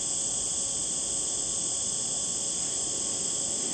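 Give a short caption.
A steady chorus of crickets and other insects, several high pitches sounding at once.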